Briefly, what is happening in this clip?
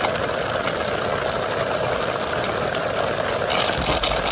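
Heavy rain falling steadily, over the steady hiss of a camping gas stove heating water for coffee.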